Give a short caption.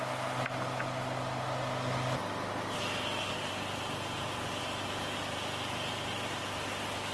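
Detroit Diesel engine and the running Frick circular sawmill it drives, with a steady mechanical hum and a spinning-blade whir.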